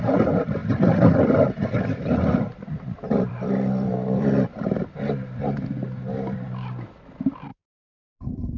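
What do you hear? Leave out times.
Bear growling and roaring.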